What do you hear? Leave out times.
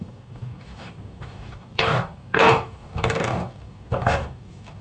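Kitchen knife cutting fresh mint leaves on a wooden cutting board: irregular sharp taps of the blade on the wood.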